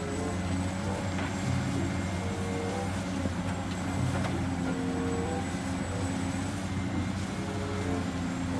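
Diesel engine of a large Caterpillar 365C hydraulic excavator running steadily under load as it digs, its pitch stepping up and down a little, with a few faint knocks.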